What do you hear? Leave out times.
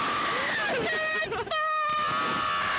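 Two riders on a slingshot reverse-bungee ride screaming and yelling as it launches and flips them, the cries high and wavering, one after another.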